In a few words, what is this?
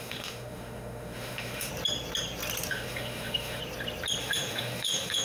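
sling psychrometer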